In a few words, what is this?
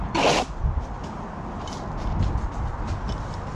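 trowel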